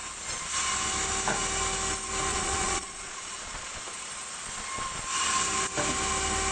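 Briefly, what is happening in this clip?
Band sawmill running while small logs are sawn into boards: a steady machine hum with a whining blade tone and hiss.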